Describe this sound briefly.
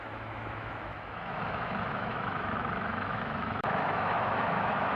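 CH-53E Super Stallion heavy-lift helicopter flying over, its rotor and turbine engines making a loud rushing noise.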